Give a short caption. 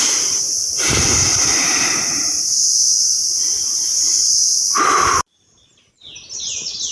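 Forest ambience with a steady high-pitched drone.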